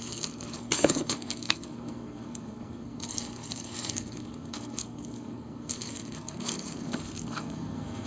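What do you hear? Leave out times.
Plastic laundry-detergent sachets crinkling and rustling as they are handled and set into a plastic basket tray.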